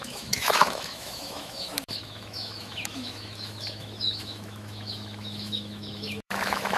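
A steel ladle scrapes and knocks in a metal cooking pot a couple of times. Then small birds chirp repeatedly over a steady low hum.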